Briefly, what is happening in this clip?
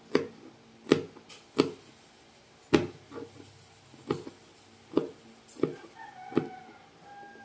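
Kitchen knife chopping garlic cloves on a plastic cutting board.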